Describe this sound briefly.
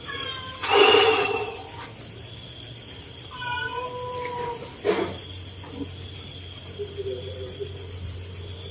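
Steady, fast-pulsing chirping of insects, with a few short gliding squeaks from a pigtail macaque as it is being dressed.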